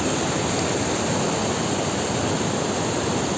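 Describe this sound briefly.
Steady rush of a mountain stream tumbling over a small waterfall and rocky cascades.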